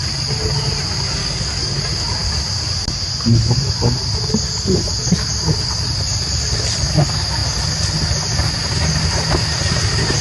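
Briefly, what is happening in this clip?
Steady high-pitched insect chorus, unbroken throughout, with scattered light rustles and ticks.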